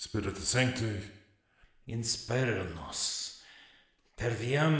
Speech > Solo speech
Creepy Latin Speech 1 Prayer or Summoning Mid Deep Voice
Mid deep voice saying random Latin words, praying, summoning, spell, chanting. Made for a story.
spooky, Gothic, sinister